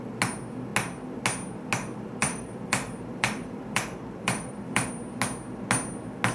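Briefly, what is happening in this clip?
Hand hammer forging a red-hot Damascus steel blade on an anvil.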